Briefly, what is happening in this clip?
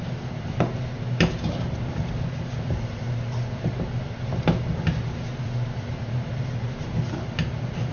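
A spatula knocking and scraping against a small metal saucepan as thick fufu dough is mashed and turned in it.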